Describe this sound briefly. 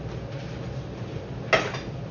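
Metal spoon clinking against a container and bowl while browned flour is scooped out: several separate clinks.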